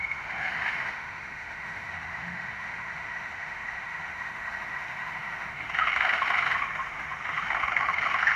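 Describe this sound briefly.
Sound-fitted OO gauge Class 37 model diesel locomotive running slowly under DCC control, its small onboard speaker playing a steady diesel engine sound.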